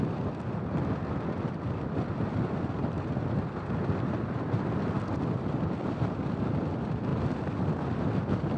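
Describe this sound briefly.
Steady rumble of wind buffeting the microphone of a camera mounted on the roof of a moving camper van, mixed with road noise.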